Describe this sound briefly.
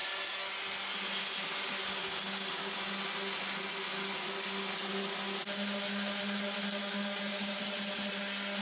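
Electric orbital sander running steadily, sanding hardened epoxy resin drips off the back of a canvas frame.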